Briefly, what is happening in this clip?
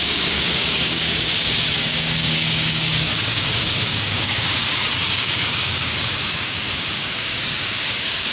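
Heavy rain and tyre spray hissing on a wet road, with the engines of passing coaches and other traffic rising and falling underneath.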